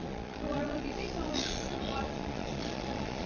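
CAF Boa metro train running, heard from inside the passenger car: a steady low rolling rumble from wheels and running gear, with a brief higher hiss about one and a half seconds in.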